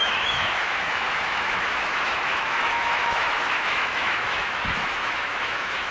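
Audience applauding steadily, a continuous even clapping that neither builds nor fades.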